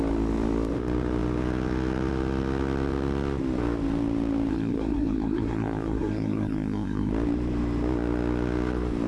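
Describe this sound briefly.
Bajaj Rouser 200NS single-cylinder engine running loud through a Villain aftermarket muffler while riding. Its pitch climbs and drops back several times as the throttle is worked.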